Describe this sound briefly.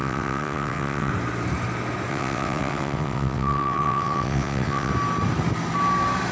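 Bulldozer's diesel engine running steadily as it trims coal in a ship's hold.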